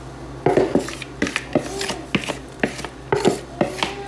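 About a dozen irregular, sharp knocks and clicks of kitchen utensils, a few of them leaving a brief metallic ring.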